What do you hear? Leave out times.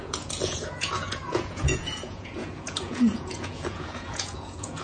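Metal forks clinking and scraping on ceramic plates in scattered short clicks, with quiet chewing as two people eat.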